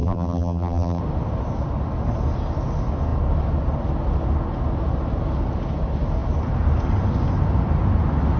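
Steady low rumble of road and engine noise inside a moving car's cabin as it drives along the highway.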